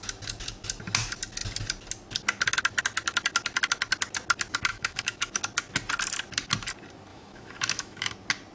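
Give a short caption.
Typing on a SIKAKEYB SK1 aluminium mechanical keyboard: rapid runs of key clicks broken by short pauses.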